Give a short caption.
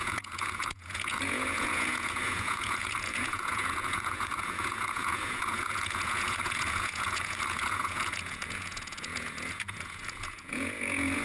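KTM 350 XC-F dirt bike's single-cylinder four-stroke engine revving up and down under hard riding.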